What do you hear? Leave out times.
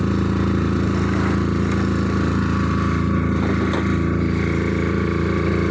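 A portable generator engine running steadily while an electric chipping hammer works the concrete, roughening the old surface so the new cement mortar will bond.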